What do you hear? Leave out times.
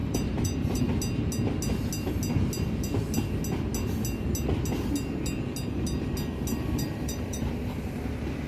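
Freight train of tank wagons rolling past at close range.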